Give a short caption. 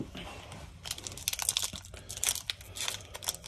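Foil wrapper of an Upper Deck hockey card hobby pack crinkling and crackling as hands pull at it, trying to tear it open. The pack is stubborn.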